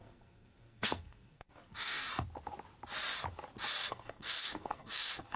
fietspomp studio
studio-recording of pumping air with a bicyclepump